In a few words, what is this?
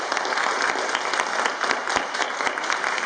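applause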